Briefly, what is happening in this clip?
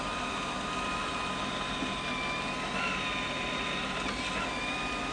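LG Hom-Bot robot vacuum running: a steady whir of its suction fan and brushes with a high whine over it, the whine wavering slightly in pitch now and then, with a few faint clicks.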